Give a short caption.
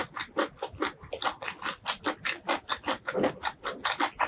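Close-miked ASMR chewing and crunching of chili-coated stir-fried vegetables, including a broccoli floret: quick crisp crunches one after another.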